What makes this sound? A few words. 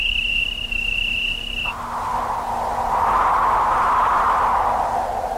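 tone and hiss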